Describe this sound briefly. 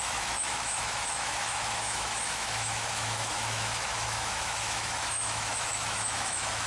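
Shallow stream running over a gravel bed, a steady rushing and rippling of water, with a low hum underneath and a few faint high peeps.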